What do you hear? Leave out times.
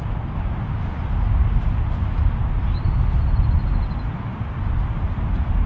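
Outdoor ambience: a steady low rumble and hiss.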